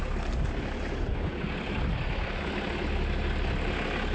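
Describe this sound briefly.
A motor vehicle driving, with continuous engine and road rumble.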